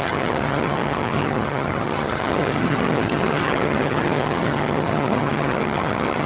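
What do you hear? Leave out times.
Choppy sea water washing and splashing close by in surges.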